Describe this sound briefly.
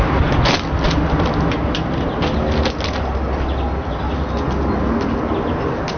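Steady low rush of a running forge.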